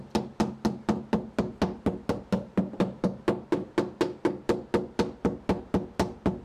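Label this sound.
knocking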